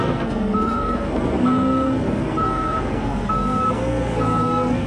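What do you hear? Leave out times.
Vehicle engine running.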